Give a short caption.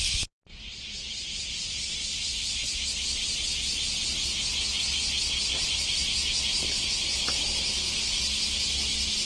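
Steady, high-pitched insect chorus with a fine pulsing texture.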